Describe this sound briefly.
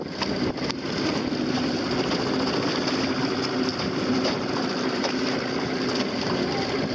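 Strong wind buffeting the microphone over choppy water, with the steady hum of an outboard motor towing the dinghy running underneath.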